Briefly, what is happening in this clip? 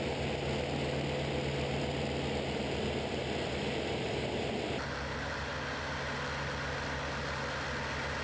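The F4U Corsair's 18-cylinder radial engine and the airflow, heard from inside the cockpit in flight as a steady, loud drone.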